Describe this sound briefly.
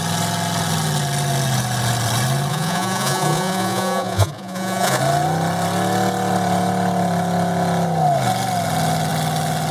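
Lifted Dodge Ram mud truck's engine, exhausting through hood stacks, revving up and down over and over under load as it churns through a deep mud pit.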